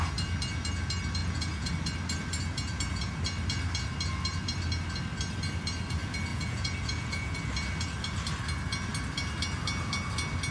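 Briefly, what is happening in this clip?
Freight train cars rolling past, a steady low rumble from the wheels on the rails with a steady high-pitched tone above it, slowly getting quieter.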